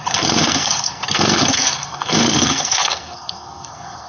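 Recoil starter of a Craftsman two-stroke chainsaw pulled hard about once a second, cranking the engine over without firing, ignition switched off, as a compression test with a gauge in the spark plug hole. Three pulls, the last ending about three seconds in.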